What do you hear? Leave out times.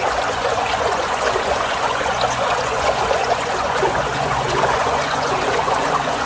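Shallow creek running over rocks: a faint, steady rush of flowing water.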